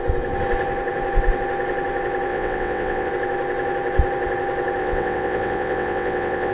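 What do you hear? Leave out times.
Sewing machine motor driving the bobbin winder, winding thread onto a bobbin.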